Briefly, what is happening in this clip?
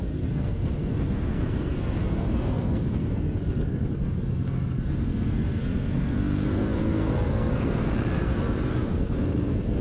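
Motorcycle engine running at speed under heavy wind rush on the microphone.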